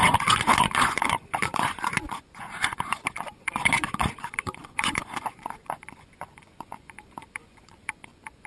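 Handling noise from a GoPro Hero2 strapped to a Doberman: loud rubbing and knocking as the dog moves, with two more bursts about three and a half and four and a half seconds in. Then a steady run of soft clicks, about three a second, while the dog stands still.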